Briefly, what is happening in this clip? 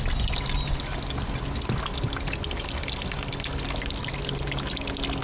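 Grape juice trickling steadily out of a loaded wooden-slatted basket wine press, with a few light knocks scattered through.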